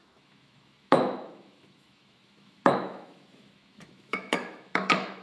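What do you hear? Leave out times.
A glass teapot, its metal lid and a bowl of tea set down on a wooden table: five sharp knocks with a short ring, two of them close together.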